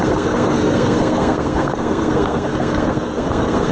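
Dune buggy engine running steadily under way across the sand, heard from on board, with wind buffeting the microphone.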